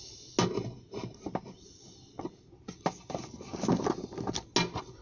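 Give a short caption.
A string of irregular knocks and taps, about a dozen.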